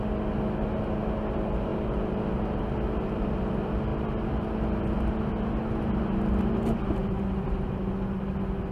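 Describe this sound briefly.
Tuned Opel Corsa OPC's turbocharged four-cylinder heard from inside the cabin, accelerating hard.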